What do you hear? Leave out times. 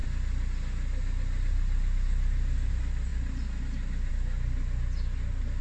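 Car engine idling, heard from inside the cabin as a steady low hum.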